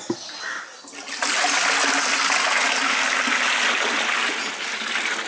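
Water poured from a metal bucket into a small glass aquarium, a steady splashing stream that starts about one and a half seconds in. Two brief knocks of the bucket being handled come just before.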